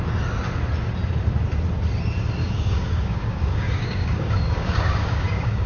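Sloping moving walkway running: a steady low hum from its drive, with faint short squeaks and rattles now and then.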